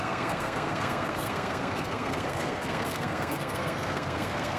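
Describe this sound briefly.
Vintage Caterpillar diesel crawler tractors and a motor grader running steadily as they drive past, a loud unbroken engine sound.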